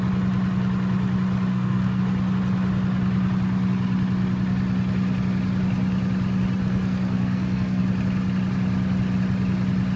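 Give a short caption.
30 kW military diesel generator running steadily on diesel only: a constant engine drone with a strong low hum.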